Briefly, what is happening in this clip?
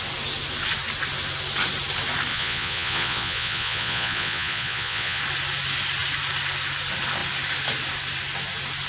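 Ground beef frying in hot oil in a pan.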